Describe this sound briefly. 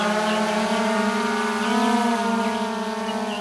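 DJI Phantom quadcopter's rotors whining steadily, the pitch wavering as it manoeuvres.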